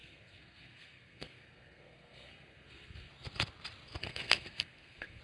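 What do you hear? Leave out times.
A bamboo rod knocking and scraping on a concrete floor.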